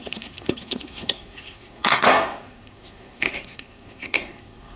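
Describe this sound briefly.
Antique single-shot pistol being handled and taken apart on a wooden table: scattered clicks and light knocks of metal and wooden parts.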